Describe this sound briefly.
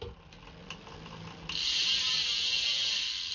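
Rear freehub of a Superteam full-carbon road wheel buzzing as the wheel spins freely: a fast, steady ratchet of the pawls.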